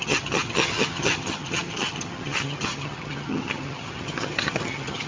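Plastic trigger spray bottle squirting in quick repeated pumps, a short hiss about four times a second, as it mists water with dish soap onto a car's glass window; the spraying stops a little under three seconds in.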